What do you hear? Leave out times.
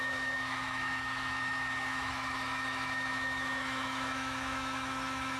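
Electric heat gun running steadily, its fan blowing hot air onto the aluminium gearbox cover to heat the bearing housing so the bearing can be knocked out. A constant hum under the fan noise.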